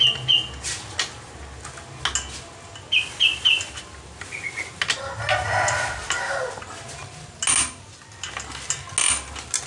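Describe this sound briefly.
Socket wrench and ratchet working the bolts of a stripped Honda Vario 125 engine: scattered sharp metallic clicks and clinks, some in quick runs.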